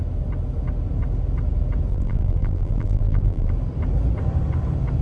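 Hazard-light flasher clicking at an even pace, several clicks a second, over the steady low rumble of a semi truck's engine and tyres heard inside the cab.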